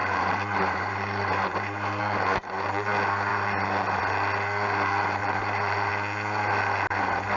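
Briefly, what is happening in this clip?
EGO 56V battery-powered straight-shaft string trimmer running at full speed and cutting grass: a steady electric motor hum with the whir of the spinning line head, its pitch wavering slightly, with a couple of brief knocks.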